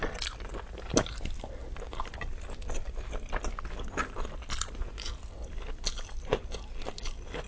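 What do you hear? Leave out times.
A person chewing and crunching food close to the microphone: a steady, dense run of small crunches and mouth clicks.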